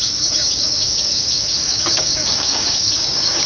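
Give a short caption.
Steady, shrill insect chorus with a fine rapid pulse. A few light taps sound over it.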